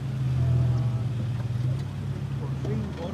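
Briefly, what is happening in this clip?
Engines of SUVs, among them an Isuzu, driving slowly past one after another on a dirt track.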